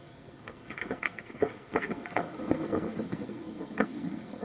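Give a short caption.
Catit Senses 2.0 Super Circuit plastic ball track toy being batted by a kitten: the ball rolls and rattles through the tube.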